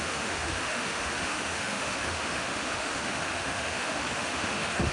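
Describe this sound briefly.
Heavy rain pouring down in a steady, dense hiss.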